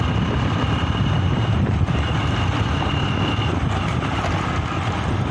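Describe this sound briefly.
Truck engine running steadily as the truck drives along an unpaved dirt road, heard from inside the cab.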